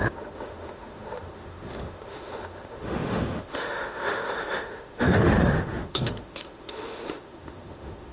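A motorcycle rear wheel is handled on concrete: the rubber tyre scuffs and shifts. The loudest sound is a heavier thump about four and a half seconds in, followed by a few small metallic clicks.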